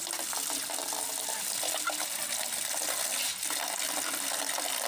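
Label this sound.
pouring water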